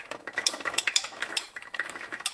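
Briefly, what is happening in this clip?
Kitchen handling sounds: a series of sharp knocks and clinks of dishes and utensils on the counter.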